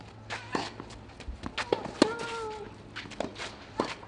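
Tennis rally on a clay court: several sharp racket-on-ball hits about a second apart, with a player's drawn-out grunt on the loudest shot about two seconds in. Footsteps on the clay are heard between the shots.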